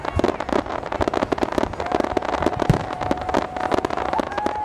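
Fireworks going off: a dense, rapid crackling and popping of many small bursts, with a steady high tone joining about two seconds in.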